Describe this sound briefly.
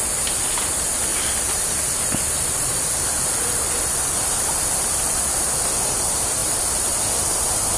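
Steady high-pitched insect chorus of tropical rainforest, a continuous even buzz.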